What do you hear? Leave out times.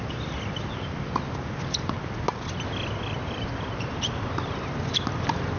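Tennis balls struck by rackets and bouncing on a hard court during rallies.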